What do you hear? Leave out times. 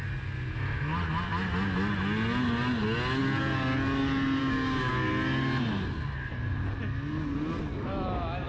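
A 2005 snowmobile's engine running under way.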